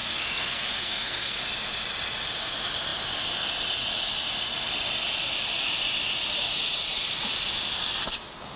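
Miller Weldmaster 112 Extreme seam welder running a weld: a steady, loud hiss of air from the head carriage as it travels along the acrylic seam, welding tape down. The hiss cuts off suddenly near the end.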